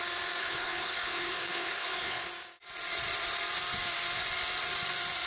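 Electric hand drill spinning a mounted grinding stone against the turning point of a lathe live center, grinding the damaged point true: a steady motor whine under a grinding hiss. The sound drops out for a moment about two and a half seconds in and comes back with the grinding hiss louder.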